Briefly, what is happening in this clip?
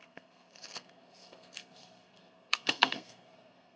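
Loose-leaf planner pages handled on a wooden table: paper rustling and sliding, with scattered sharp taps and clicks.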